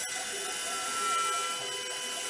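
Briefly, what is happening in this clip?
DIY 5-axis CNC router milling pink foam: a steady machine whine made of several held tones.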